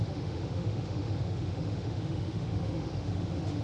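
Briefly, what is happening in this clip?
Automatic car wash's drying blowers running, heard from inside the car: a steady low rumble of rushing air.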